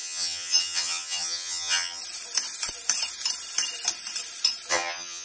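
Metal spatula stirring and tossing sliced okra in a wide steel pan: irregular clinks and scrapes of metal on metal, with one harder knock about halfway through. Hot oil sizzles under the stirring.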